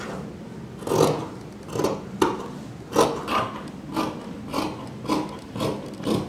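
Large fabric shears cutting through lightweight cloth: a steady run of about ten crisp snips, a little under two a second, starting about half a second in.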